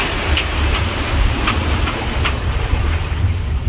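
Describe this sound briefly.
Sea surf washing over rocks and shallow water, with wind buffeting the microphone and a few small splashes of feet wading.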